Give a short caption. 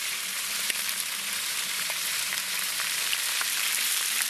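Hen pieces sizzling as they sear in hot oil in a metal pot, a steady frying hiss: the sound of oil hot enough to brown the meat.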